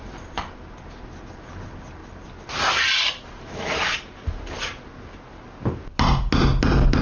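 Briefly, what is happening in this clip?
Power tools working wood in turn.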